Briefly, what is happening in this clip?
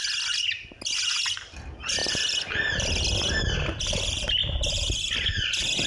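A group of budgerigars chattering and chirping almost without a break, a dense run of high, scratchy calls, with some low rustling and knocks underneath.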